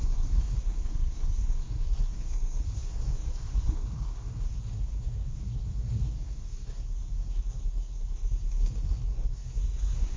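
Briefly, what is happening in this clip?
Car engine and road noise heard from inside the cabin of a moving car: a steady low rumble.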